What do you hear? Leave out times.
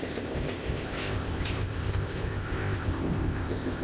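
CSX double-stack intermodal freight train rolling past at speed: a steady heavy rumble of steel wheels on rail with scattered clickety-clack as the well cars cross rail joints.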